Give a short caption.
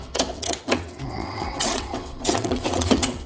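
Hand tools clicking and clanking against metal while exhaust fasteners are worked loose under a car.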